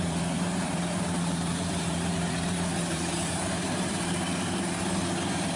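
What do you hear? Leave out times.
Yamah DC-105 Plus rice combine harvester running under load while it cuts and threshes rice: a steady low engine hum under a constant noisy wash from the working machinery.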